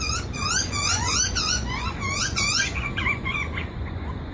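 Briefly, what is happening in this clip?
Young butcherbirds begging for food.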